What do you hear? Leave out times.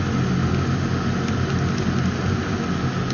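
Pork intestines sizzling on a charcoal mini brazier, with scattered sharp pops of spitting fat over a steady low hum from the smoke-extraction blower.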